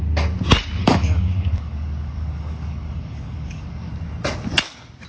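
A baseball bat cracking against pitched balls in batting practice: a sharp crack about a second in with a second knock just after it, and another crack near the end, over a steady low rumble.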